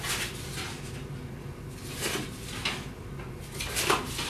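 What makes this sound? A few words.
playing cards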